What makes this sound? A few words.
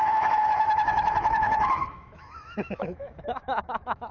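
tire squeal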